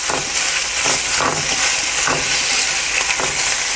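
Crumbled firm tofu and fresh spinach sizzling in hot oil in a skillet, a steady high hiss, while a slotted spatula stirs and scrapes through the pan four times, about once a second.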